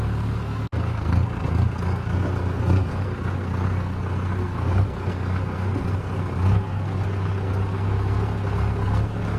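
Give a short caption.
Mahindra 265 DI tractor's three-cylinder diesel engine running steadily as the tractor is driven.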